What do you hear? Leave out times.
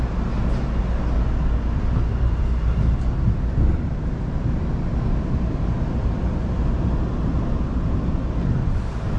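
Steady rumble of an MBTA Orange Line subway car running along the track, heard from inside the car.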